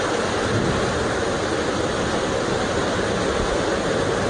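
A torrent of muddy floodwater rushing and churning down a street: a steady, loud rush of water with no breaks.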